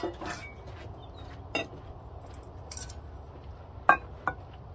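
Light clinks and knocks of small hard objects being handled, about half a dozen spread out. The loudest is a sharp clink about four seconds in, with another half a second later, over a steady low background noise.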